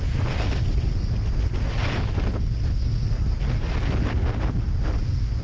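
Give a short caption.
Heavy wind buffeting the microphone on a moving kiteboard.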